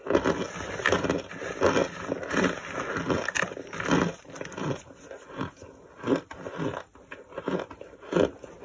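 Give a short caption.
Toasted powdered starch being crushed and crumbled by hand in a tray, giving a steady run of short crunches.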